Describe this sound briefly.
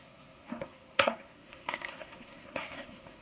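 A reusable cloth dust bag being pulled out of a Kärcher WD3 vacuum's plastic drum.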